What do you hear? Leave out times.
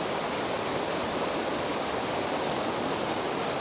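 Rainwater runoff from a hail storm rushing through a wash, churning over rocks in a steady, unbroken rush of water.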